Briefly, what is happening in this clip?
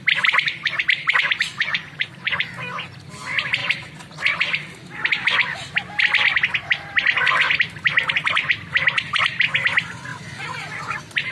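Caged quail calling, many at once: a dense chorus of rapid, repeated high chirps that overlaps almost without pause.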